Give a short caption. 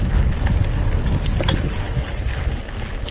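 Mountain bike riding heard from the rider's camera: tyres rolling with scattered clicks and rattles from the bike.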